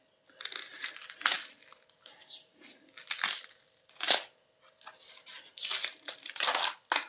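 Cast polyurethane foam part being peeled out of a 3D-printed PLA mold: irregular tearing and crackling as the foam pulls free from the mold walls it has stuck to despite the wax release, with a louder burst near the end.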